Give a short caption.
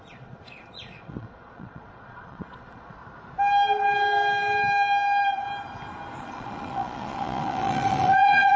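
Indian Railways passenger train coming through at speed: two loud horn blasts.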